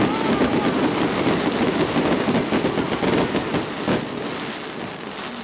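Aerial fireworks going off in rapid succession: a dense crackle of many small bangs, with a sharper bang about three and a half seconds in. The crackle thins out near the end.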